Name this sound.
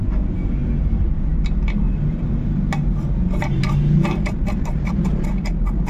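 rivnut tool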